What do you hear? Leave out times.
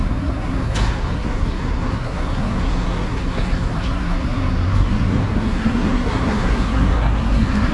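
City street traffic: a steady low rumble of passing cars and buses.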